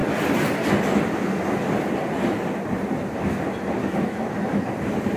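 New York City subway car running, heard from inside the car: a steady rumble of wheels on the track with a few faint clicks of rail clatter about half a second in.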